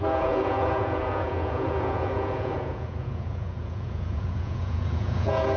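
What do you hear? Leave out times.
CSX diesel freight locomotives approaching and passing, their engines rumbling louder as they near.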